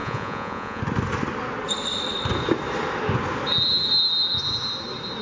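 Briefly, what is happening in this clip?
Gym ambience at a basketball game: a basketball bouncing and scattered thuds on the court floor over a steady hum of the hall.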